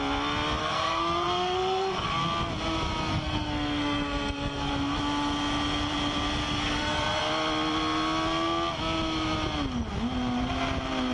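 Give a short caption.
Suzuki GSX-R 1000 K8's inline-four engine running hard at high revs. Its pitch sinks into the corners, climbs steadily as the throttle opens, and drops sharply a few times.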